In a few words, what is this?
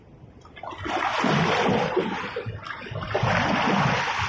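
sea waves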